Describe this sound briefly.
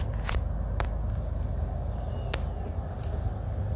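A steady low rumble with five sharp clicks spread through it.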